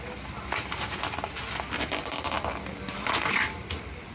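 A plastic debit card being peeled off the adhesive that holds it to its paper carrier letter: faint paper rustling and crinkling with a few small clicks, and a louder rustle a little over three seconds in.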